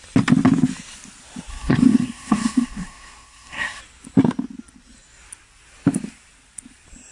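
About five separate knocks and soft thumps, spaced a second or more apart, with a brief rustle about three and a half seconds in: handling noise from picking up fallen small plums.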